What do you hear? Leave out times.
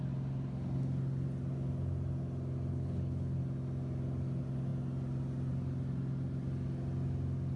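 A light plane's piston engine and propeller, heard from inside the cabin, running steadily while taxiing.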